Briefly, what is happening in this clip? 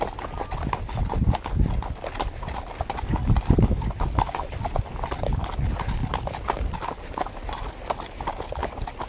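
Hoofbeats of a ridden horse on a dusty dirt trail, a steady run of clopping footfalls.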